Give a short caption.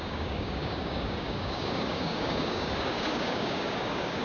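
Atlantic waves surging and breaking among shoreline rocks.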